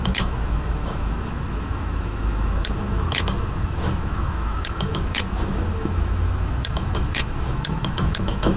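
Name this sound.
computer mouse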